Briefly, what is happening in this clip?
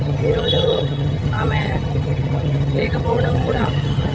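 A woman speaking in short phrases over a steady low rumble of outdoor background noise.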